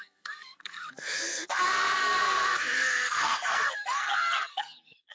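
A man laughing hysterically: high, shrieking, scream-like laughter, loudest about two to three seconds in, then trailing off in breathy gasps and cutting out near the end.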